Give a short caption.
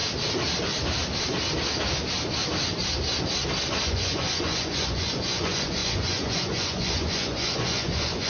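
Circa-1913 Turner Fricke four-cylinder stationary engine (13 x 13 in cylinders) running steadily, a fast, even beat of strokes that holds level throughout.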